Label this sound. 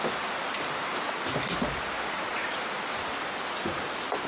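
tape measure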